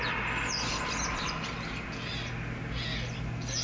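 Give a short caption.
Road traffic passing, a wash of noise that rises and fades in two long swells, with a few short bird chirps over it.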